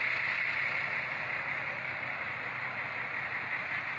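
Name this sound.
vehicle horn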